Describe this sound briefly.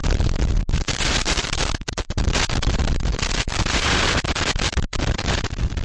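Heavy wind rushing on the microphone of a camera riding on a moving Yamaha RayZR scooter, with the scooter's small single-cylinder engine running steadily underneath.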